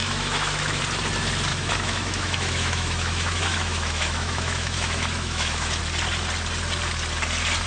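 Mahindra Thar CRDe's diesel engine running at a steady, unchanging pitch as the jeep crawls along a muddy track, with tyres squelching and splashing through wet mud and small clicks from stones and grit.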